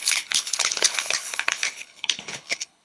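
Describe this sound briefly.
Paper and plastic packaging being handled.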